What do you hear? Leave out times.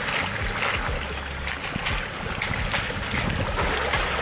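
Toyota RAV4's mud-terrain tyres churning and sloshing through a muddy puddle, a rushing spray of water with scattered sharp knocks.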